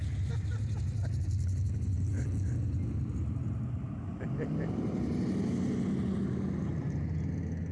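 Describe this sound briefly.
Loud engines of modified street cars on a cruise, idling and revving through their exhausts.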